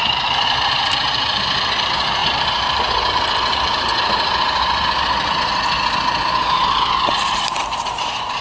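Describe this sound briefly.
HO-scale model locomotive running on the layout.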